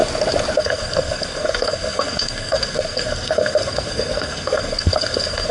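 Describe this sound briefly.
Underwater ambience picked up by a camera in a waterproof housing.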